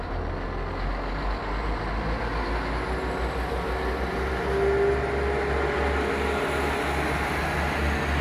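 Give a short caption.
London Overground Class 172 Turbostar diesel multiple unit, its underfloor diesel engines running steadily.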